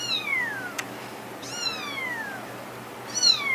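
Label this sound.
kitten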